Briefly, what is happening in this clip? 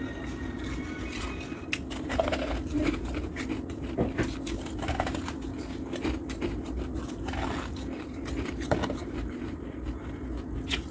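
Shaved freezer ice being scraped and crunched: irregular scratchy, crackly clicks over a steady low hum.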